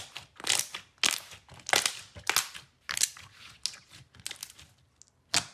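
Glossy slime being squeezed and pressed by hand, letting out sharp wet pops and crackles of trapped air about twice a second. The pops stop about five and a half seconds in.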